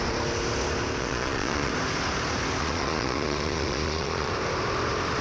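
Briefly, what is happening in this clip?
Go-kart engine heard on board while driving, its pitch rising and falling slowly as the kart speeds up on the straights and eases off for the corners, over a steady rushing noise.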